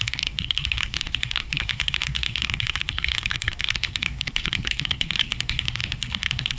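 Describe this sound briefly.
Continuous typing on a Matrix Labs 8XV 2.0 Additional mechanical keyboard with a full polycarbonate plate, lubed Butter Brown switches and GMK Oblivion keycaps: a dense stream of keystroke clacks with a few brief pauses.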